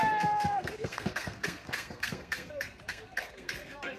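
A drawn-out shout, then a quick run of sharp slaps, about five a second, over a background of voices.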